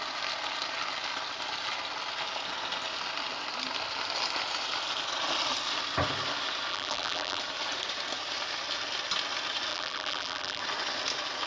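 Pork chop, bell peppers and onion sizzling in an enamel pan as they are stirred with a metal spoon, the spoon scraping and clinking against the pan a few times, most sharply about six seconds in.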